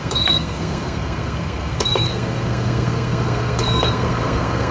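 Portable induction cooktop beeping three times, about two seconds apart, as its control buttons are pressed to switch it on and set the heat. A steady low hum from the cooker grows stronger after the second beep.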